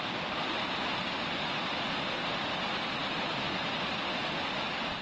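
Small waterfall pouring down a rock chute: a steady rushing of water at an even level, which stops abruptly near the end.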